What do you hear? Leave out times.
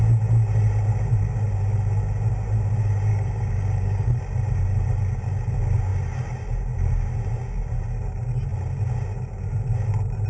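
Wind rumbling on the microphone of a bike-mounted camera while riding.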